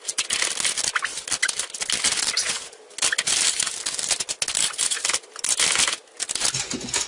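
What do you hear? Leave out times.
Plastic Connect Four discs clicking and clattering as they are handled and dropped into the upright grid.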